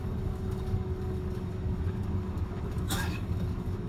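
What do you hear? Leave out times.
Inside a moving intercity bus: the engine and road noise make a steady low rumble, with scattered short clicks and knocks from the cabin and a few faint brief tones.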